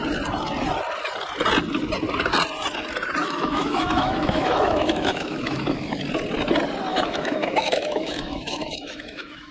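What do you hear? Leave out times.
Giant Reign E+ electric mountain bike ridden over a gravel trail: tyres rolling and crunching over grit, the bike rattling over bumps, and a wavering hum from the Yamaha pedal-assist motor.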